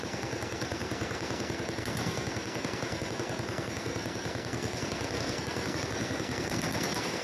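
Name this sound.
machine gun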